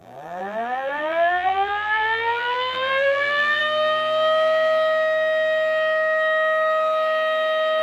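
3D-printed model of a Federal Signal Model 2 warning siren starting up. Its pitch winds up in a rising wail for about four seconds, then holds a steady tone.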